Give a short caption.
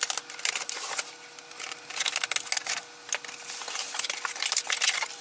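Unboxing and unpacking noises from a new HP Envy Pro 6432 printer: rustling, clicks and handling knocks.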